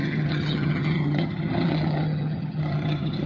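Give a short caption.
Dirt bike engines revving up and down on a motocross track, the pitch rising and falling again and again with throttle and gear changes.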